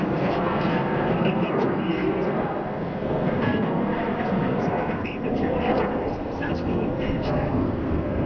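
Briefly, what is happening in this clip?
Continuous noise from F-5N Tiger II fighter jets, whose twin turbojets rise and fall as the jets fly overhead.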